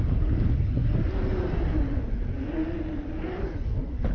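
Mountain bike's knobby tyres humming on paved asphalt track, the pitch wavering up and down with speed over a low wind rumble on the microphone. A brief rattle of the bike near the end.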